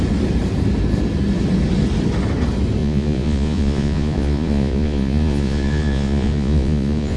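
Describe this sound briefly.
Empty coal hopper cars of a freight train rolling past: a steady low rumble of wheels on rail with some clatter.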